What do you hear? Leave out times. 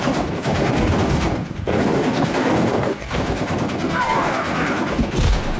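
Sustained automatic gunfire from rifles and a belt-fed machine gun, long rapid bursts in a dense exchange of fire.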